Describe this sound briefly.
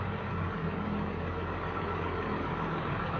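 Mercedes-Benz W123 280's carbureted straight-six idling steadily, heard close up with the bonnet open.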